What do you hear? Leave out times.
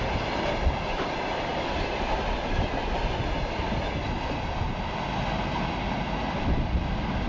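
Freight train of railway tank cars rolling past close by, the wheels clattering over the rail joints in a steady, loud rumble.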